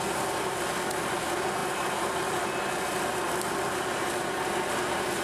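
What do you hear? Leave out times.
Heavy diesel earthmoving machinery working: the Liebherr 974B excavator's engine drones steadily, its pitch rising and falling slowly as it loads.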